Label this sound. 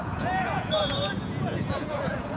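shouting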